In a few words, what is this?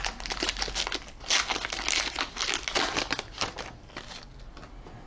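booster pack wrapper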